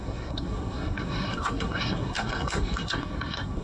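Fly reel's click ratchet ticking faintly and irregularly, a dozen or so clicks, while a hooked trout is played on the line.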